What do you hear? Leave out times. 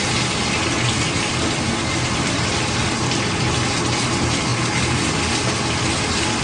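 Food cooking in liquid in a steel pan on the stove.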